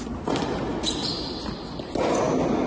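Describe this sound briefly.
Tennis ball struck by rackets and bouncing on an indoor hard court.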